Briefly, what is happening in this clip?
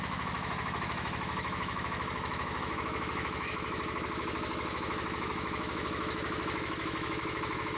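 Korean-made single-cylinder diesel engine of a Cambodian 'tang-tang' farm machine running steadily, getting gradually louder.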